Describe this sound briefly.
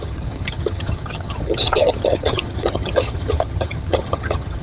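A person eating with her hand, close to the microphone: chewing and crunching food, with many short wet mouth clicks and smacks, and soft squishing of rice being mixed and squeezed by hand on a plate.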